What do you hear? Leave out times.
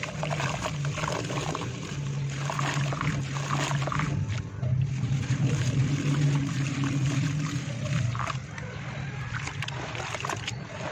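Hands squeezing and kneading soft red dirt under water in a basin: wet squelching, sloshing and splashing, with mud crumbling and dribbling into the water.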